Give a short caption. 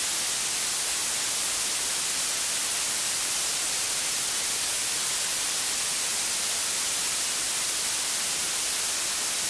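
Steady white noise hiss, even and unchanging.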